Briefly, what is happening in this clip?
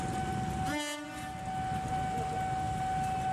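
Diesel-electric locomotive running as it shunts, with a steady engine rumble and a steady high whine.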